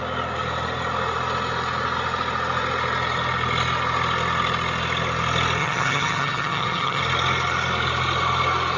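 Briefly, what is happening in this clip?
Swaraj 744 FE tractor's three-cylinder diesel engine running steadily as it pulls a rotary tiller through a flooded paddy field, puddling the mud.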